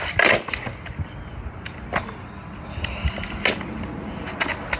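Skateboard pop shove-it attempts on asphalt: a loud clatter of board impacts about half a second in, a single pop in the middle, and a sharp smack about three and a half seconds in as the board comes down under the rider, followed by a few lighter clacks.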